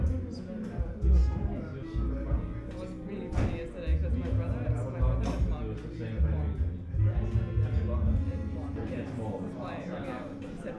friedelstraße: der sturm - cafe ambience, connecting future (attempt)
weincafe, friedelstr., berlin, a cold and gray spring day, early evening, cafe ambience. connecting a moment in time with nother one in the future. for franca.
Berlin, Germany, 29 May 2014, ~20:00